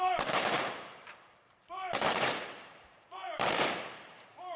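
Three-volley rifle salute by an honor guard: three volleys of rifle fire about a second and a half apart, each cracking and echoing. The first volley is ragged, with the shots not quite together. A short shouted command comes before each volley, and a single sharp crack follows near the end.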